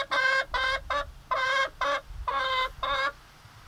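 A hen cackling loudly. A long call tails off at the start, then a run of about seven short calls stops a little over three seconds in.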